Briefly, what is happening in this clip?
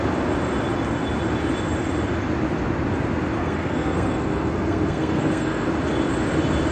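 Steady outdoor city background noise, a constant rumble with no distinct events.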